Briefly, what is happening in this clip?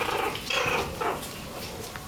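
Bolonka Zwetna puppies crying out in rough play.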